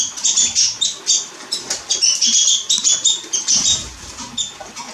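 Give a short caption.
Canary singing.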